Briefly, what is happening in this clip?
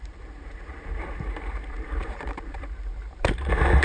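Underwater noise picked up by a speargun-mounted camera's housing: water moving over it with scattered knocks and clicks.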